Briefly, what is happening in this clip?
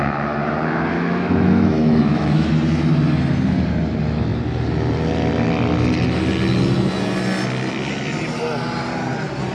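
Small racing motorcycle engines revving up and down through the gears as they lap the circuit.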